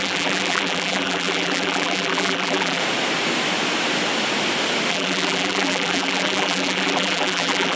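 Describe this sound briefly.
Shirahige Falls: many thin streams of water falling down a cliff face into a river, a steady, even rush with little low rumble.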